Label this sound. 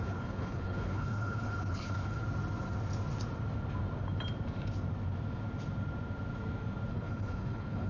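refrigerator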